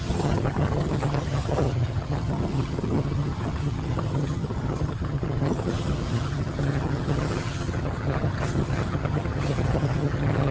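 Heavy wind buffeting the microphone on a moving boat, over a running outboard motor and the rush of its wake.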